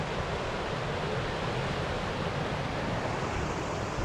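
Shallow upland river rushing steadily over rocks in small white-water rapids, a constant even rush with no breaks.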